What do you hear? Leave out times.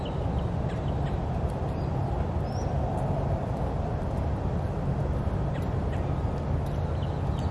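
Outdoor waterfront ambience: a steady low rumble with scattered short, faint bird calls and chirps throughout.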